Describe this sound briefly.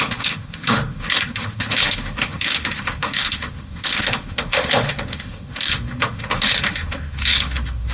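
Hand socket ratchet clicking in quick, irregular runs as a new bolt is run in and tightened.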